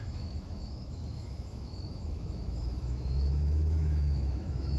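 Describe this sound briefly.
A steady, high-pitched, evenly pulsing chorus of insects chirping outdoors.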